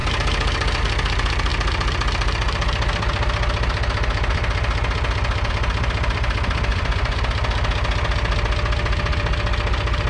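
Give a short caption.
1966 David Brown 880 Selectamatic's 2.7-litre three-cylinder diesel engine idling steadily.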